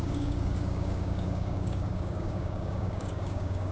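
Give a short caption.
Interior sound of a moving Ikarus-bodied DAF single-deck bus: a steady engine and drivetrain drone with a whine that rises slowly a couple of times as it pulls, and interior fittings rattling lightly.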